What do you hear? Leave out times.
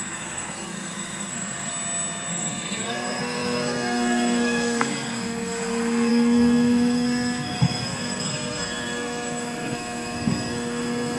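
Electric motor and propeller of an RC model Fokker Dr.I triplane whining in flight, faint and distant.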